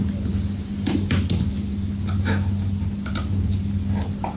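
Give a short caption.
Scattered soft clicks of computer keys and a mouse, about nine in all, over a faint steady low hum.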